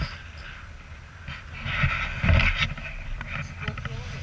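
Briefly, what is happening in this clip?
Wind rushing and buffeting over an action camera's microphone on a tandem paraglider in flight, with a person's voice heard over it at times.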